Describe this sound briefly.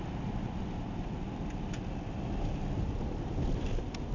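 Steady road and engine rumble inside a moving car's cabin, with a few louder knocks along the way.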